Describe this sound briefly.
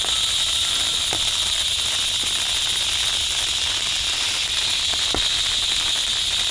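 A steady, high-pitched chorus of calling insects, with a few scattered sharp clicks and taps.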